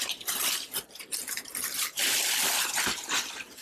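Thin plastic bread bag crinkling and rustling as a loaf of French bread is slid out of it, in irregular bursts that are loudest a little past halfway through.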